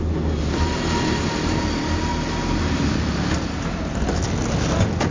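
81-717.5 metro car heard from inside the carriage as it draws up at a station platform: loud running noise with a steady whine for about two seconds, then a few sharp knocks near the end as the noise falls away.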